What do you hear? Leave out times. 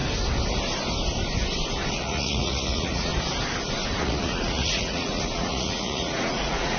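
Jet aircraft noise.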